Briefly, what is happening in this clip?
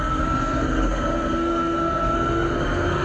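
Thunder Roadster race car's engine at high revs, heard onboard.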